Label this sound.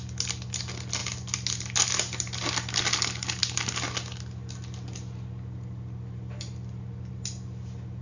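packaging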